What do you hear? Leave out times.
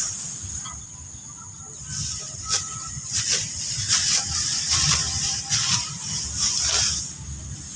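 Ripe rice stalks being cut by hand with a sickle and rustling as they are gathered: irregular crisp swishes and snaps over a steady high hiss.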